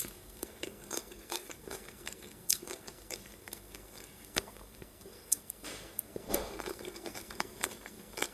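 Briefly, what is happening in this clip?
Close-up chewing and wet mouth clicks of a person eating, with soft crunches from cucumber salad.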